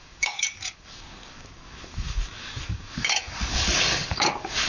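A metal spoon clinks against a small glass jar while stirring a chalk paste: three quick clinks in the first second and another about three seconds in. After that comes the rustle of a cloth being rubbed, with one more click.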